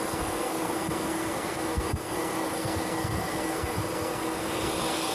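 Steady whirring ventilation noise with a constant low hum, with two soft low thumps in the first half.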